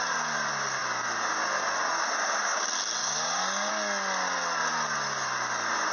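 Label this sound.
car engine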